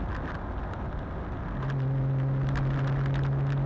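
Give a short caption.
Loud wind rushing over a microphone on the bonnet of a moving car.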